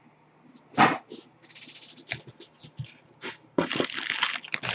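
Foil trading-card pack wrapper being torn and crinkled by hand: a loud crackle about a second in, scattered short rustles, then loud continuous crinkling from near four seconds in.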